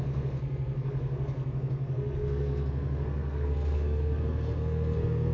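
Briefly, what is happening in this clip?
Inside the cabin of a 2007 New Flyer D40LFR transit bus: its Cummins ISL inline-six diesel and Allison B400R transmission running with a loud, steady low drone. A whine above it dips in pitch early on and rises again later, with faint rattles throughout.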